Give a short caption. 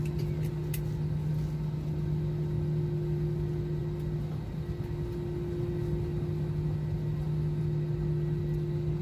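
Airliner cabin noise: a steady engine drone with a low, even hum over a rumble, unchanging throughout.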